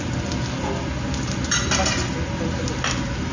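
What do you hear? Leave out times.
Salmon and a round slice frying on a steel teppanyaki griddle, a steady sizzle, with a few sharp metal clinks of spatula and utensils against the griddle and plate.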